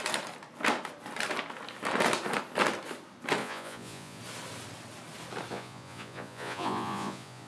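Kitchen work noises: a run of sharp, irregular crackling and crunching clatters in the first few seconds, then a steady low hum under a soft hiss.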